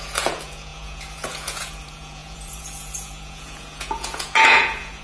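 Stainless-steel bowl and metal kitchenware clinking and knocking as they are handled: a few light knocks, then one louder metallic clatter with a short ring near the end.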